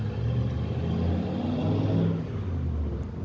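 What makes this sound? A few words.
vehicle engine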